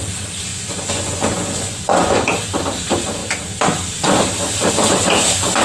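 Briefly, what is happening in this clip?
Wooden spatula stirring chopped onions in hot oil in a metal kadai, with irregular clacks and scrapes against the pan over a steady sizzle of the onions frying.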